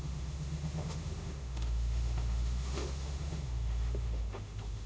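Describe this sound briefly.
Off-road 4x4 engine running at low crawling speed over rocks: a deep, steady low sound with occasional short knocks.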